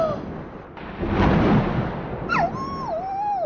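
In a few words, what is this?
thunder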